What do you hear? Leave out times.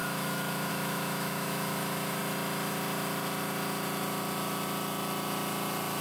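Park Industries Saber 5-axis CNC bridge saw running, its blade slowly cutting through a kitchen countertop stone slab with a steady whine of several tones.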